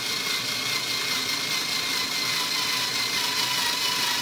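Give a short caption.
Cordless drill running with a steady whine as its bit bores through a cardboard packing corner piece, the pitch sagging slightly under load.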